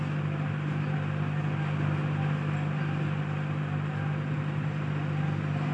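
Steady low hum with an even hiss behind it, unchanging throughout, with no distinct clicks or knocks.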